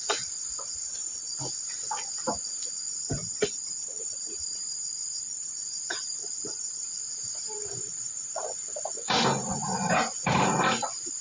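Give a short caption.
A steady, high-pitched insect chorus, with scattered knocks and thuds as oil palm fruit bunches are pitched up and land in a dump truck's load.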